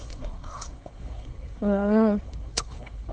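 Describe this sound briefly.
Crisp wax apple (Vietnamese mận) being bitten and chewed.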